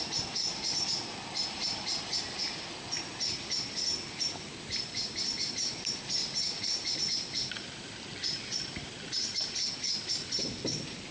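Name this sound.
insect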